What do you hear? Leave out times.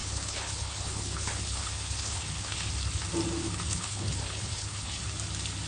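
Chopped onions and green chillies sizzling steadily as they fry in hot oil in a kadai, with a steady low hum underneath.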